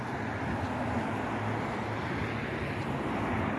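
Road traffic passing close by: a steady rush of tyres and engines from cars and a van, swelling gently as they go past.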